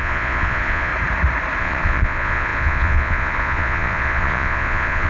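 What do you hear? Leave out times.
Small rocky creek rushing steadily, with a few dull low thumps.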